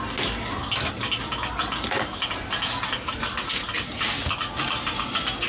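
Scattered small clicks, taps and light rattles of cables and small computer parts being handled on a workbench, with one sharp click a little after one and a half seconds in.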